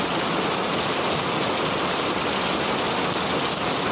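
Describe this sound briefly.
Steady rain falling: an even hiss flecked with the taps of countless single drops, unchanging throughout.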